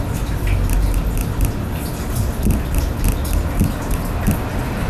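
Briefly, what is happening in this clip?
Paintbrush dabbing wet decoupage glue onto paper scraps on a wooden board.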